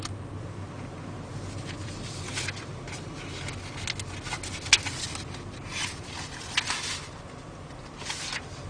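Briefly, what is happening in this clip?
Inside a car driving slowly, a steady low hum from the engine and tyres.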